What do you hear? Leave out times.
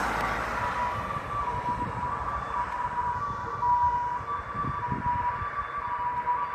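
Two-tone emergency siren on a Jelcz 422 fire engine, alternating steadily between two pitches.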